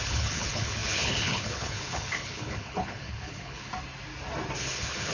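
Automatic tap assembly machine running: bursts of compressed-air hiss from its pneumatic cylinders and valves, with scattered clicks and clatter from the indexing table and parts, over a steady low hum.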